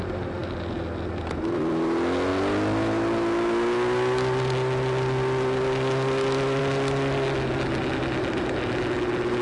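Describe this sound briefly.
Vehicle engine running continuously under way, its pitch rising in several long climbs and dropping back between them, with a few sudden steps down in pitch.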